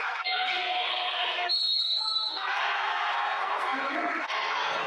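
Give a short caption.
Live high-school basketball game sound in a gym.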